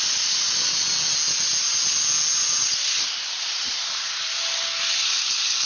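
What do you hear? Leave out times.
Oxy-acetylene torch flame hissing steadily while it heats steel angle iron.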